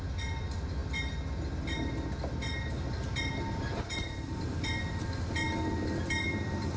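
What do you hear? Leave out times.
Diesel locomotive horn blowing three blasts (long, short, long) as a Shore Line East train approaches.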